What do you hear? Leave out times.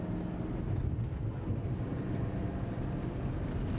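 Steady engine and road noise heard from inside a moving tour bus, with indistinct voices in the cabin.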